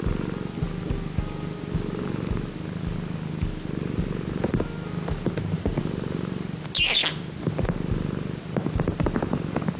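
Scottish Straight cat purring steadily. About seven seconds in there is one short, loud, high chirp from a budgerigar, and a run of small sharp clicks follows near the end.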